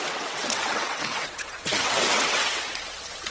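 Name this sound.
waves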